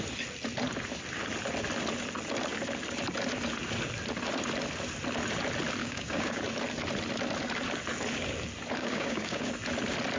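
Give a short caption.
Mountain bike descending a rocky trail at speed: tyres crunching and rumbling over rock and loose stones, with a running clatter of small knocks from the bike, and wind noise on the camera microphone.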